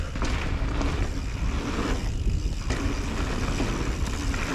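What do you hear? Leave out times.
Mountain bike riding over a dirt trail, heard from the bike or rider: steady tyre and rattling noise with heavy wind rumble on the microphone, easing off briefly a few times.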